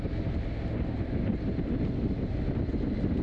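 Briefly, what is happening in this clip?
Triumph Scrambler 900's parallel-twin engine running steadily at expressway cruising speed, with wind and road noise.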